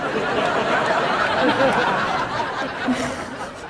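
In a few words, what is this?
audience laughter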